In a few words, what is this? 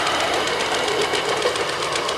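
rail speeder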